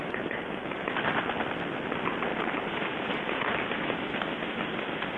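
Steady outdoor hiss with scattered faint clicks and short bird chirps, a louder click about three seconds in.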